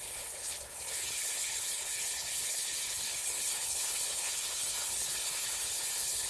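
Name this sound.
hiss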